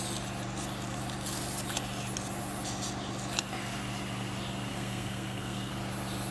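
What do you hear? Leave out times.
A steady low machine hum with a few faint clicks and light handling noises.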